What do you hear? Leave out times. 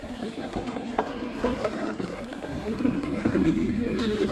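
Riding noise of a Giant Reign E+ electric enduro mountain bike on a trail: a continuous rumble of tyres and rattling bike.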